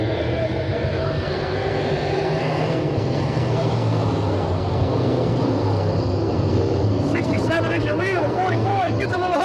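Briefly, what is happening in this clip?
A pack of limited late model dirt-track race cars running at speed around the oval, their engine notes rising and falling as they go around.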